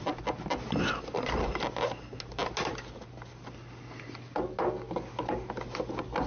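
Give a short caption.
Irregular clicking, tapping and scraping of hands and a screwdriver working on an oil burner's plastic primary control box.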